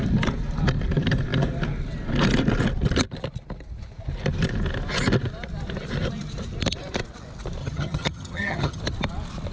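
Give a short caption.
Handling noise from a small action camera being taken down off a chain-link fence and carried: close rubbing and a low rumble on the microphone.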